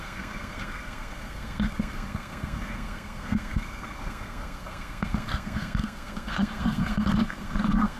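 Speed boat under way: a steady engine rumble with water washing against the hull, broken by irregular thumps and splashes that come thicker in the last couple of seconds.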